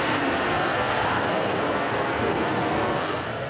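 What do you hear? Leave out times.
Mitsubishi F-2B fighter's single F110 turbofan at high power through a touch-and-go, a loud continuous jet roar.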